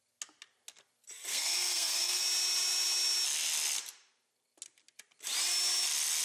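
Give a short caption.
Power drill with its clutch set low, driving valve cover bolts down in eight short runs. Each run spins up to a steady whine and stops, with a pause between bolts.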